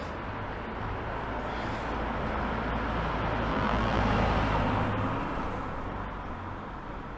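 A car passing along the street: a rushing road noise with a low engine rumble that builds to its loudest about halfway through, then fades away.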